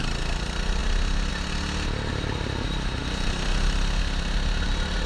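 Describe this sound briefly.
Race kart engine running while the kart is driven at speed.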